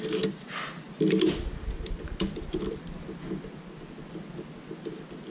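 Light handling sounds of a plastic LCD backlight frame and its thin wires being moved on a rubber work mat: scattered soft clicks and rustles, with one sharper knock a little over a second in.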